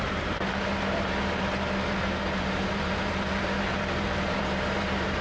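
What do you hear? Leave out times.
An engine running steadily: a constant low drone with an even hiss over it.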